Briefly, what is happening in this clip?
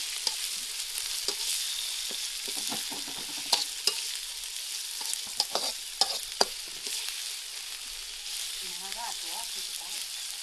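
Food sizzling in hot oil in a blackened wok while it is stirred and scraped with a metal ladle, with scattered clicks and scrapes of metal on metal.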